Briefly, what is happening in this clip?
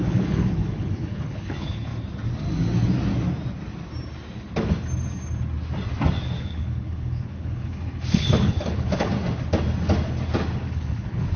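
Diesel garbage truck with a Curotto-Can automated cart arm running at the curb.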